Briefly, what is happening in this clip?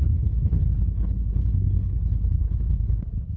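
Side-by-side UTV engine running as it drives, a steady low rumble.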